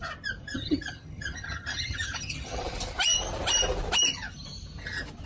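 Rainbow lorikeets calling: a quick run of short, high squeaky chirps, then three loud, harsh screeches in close succession a little past the middle.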